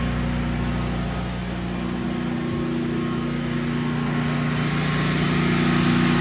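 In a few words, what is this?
generator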